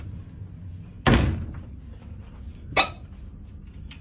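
Two knocks from a wooden wardrobe door being handled: a loud thud about a second in, then a shorter, sharper one near the end, over a low steady hum.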